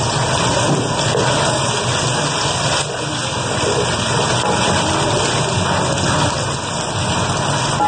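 Sliced onions frying in hot ghee in an aluminium pot, a steady sizzle, with a few light knocks as a wooden spatula stirs them against the pot.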